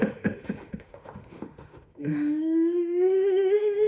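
A cardboard toy box being torn open: a run of short crackling tears and rustles. About halfway through, a person's long hummed note starts and rises slowly in pitch.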